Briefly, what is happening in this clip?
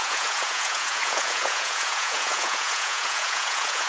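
Small mountain meltwater stream running over rocks.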